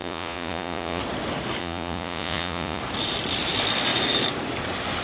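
Wind buffeting the microphone over the wash of choppy water, steady throughout. About three seconds in, a thin high whine sounds for about a second.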